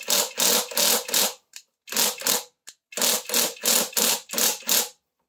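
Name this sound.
ratchet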